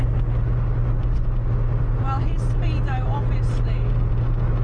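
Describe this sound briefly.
Austin Allegro 1500 estate cruising at motorway speed: a steady, loud low engine and road drone.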